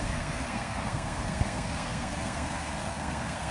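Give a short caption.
Floodwater runoff rushing through a concrete stormwater outlet after a downpour: a steady, unbroken rushing noise with a heavy low rumble.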